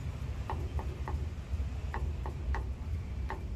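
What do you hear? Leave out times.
Meat cleaver chopping roast meat on a thick round wooden chopping block.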